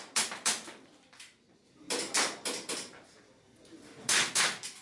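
Airsoft pistol firing a string of sharp shots in quick groups of two to four, with short pauses between the groups.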